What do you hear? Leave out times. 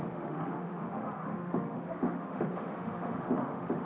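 Power-tool assembly-line machinery running: a steady hum under a dense clatter of irregular clicks and knocks, with a thin high tone coming and going a few times.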